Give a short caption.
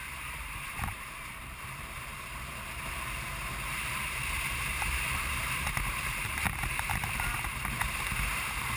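A carrilana, an unpowered gravity kart, speeding downhill on asphalt: steady rushing wind and tyre rumble, with scattered knocks and clicks from the chassis over the road surface. There is no engine.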